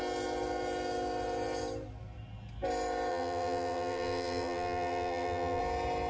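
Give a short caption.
Freight locomotive air horn sounding a string of long blasts with short breaks, the warning for a road grade crossing, over the rumble of the passing train.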